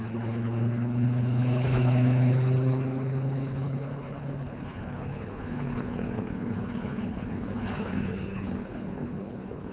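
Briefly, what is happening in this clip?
Road traffic.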